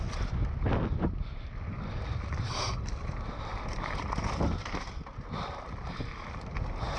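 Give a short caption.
Wind buffeting the camera microphone and the tyres of a mountain bike running fast over a dirt forest trail, with frequent short knocks and rattles from the bike over rough ground.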